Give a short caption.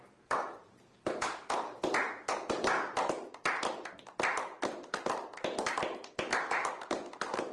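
Slow clap from a small group of men.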